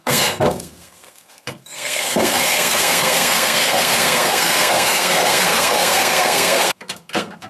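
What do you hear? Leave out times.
DeWalt cordless drill boring holes through galvanized sheet-metal ductwork.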